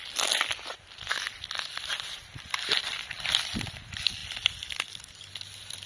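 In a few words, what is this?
footsteps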